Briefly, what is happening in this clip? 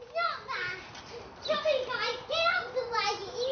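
Young children's voices at play, calling and chattering with no clear words.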